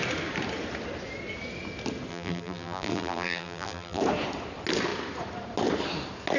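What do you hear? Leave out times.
Applause and a loud voice dying away.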